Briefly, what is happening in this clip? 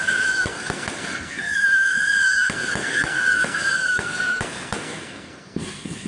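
Fireworks going off.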